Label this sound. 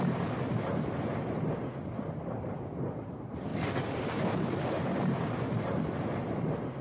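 ambient noise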